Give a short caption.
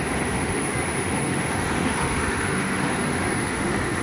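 Clausing SUP6BVSCNC CNC bed mill running.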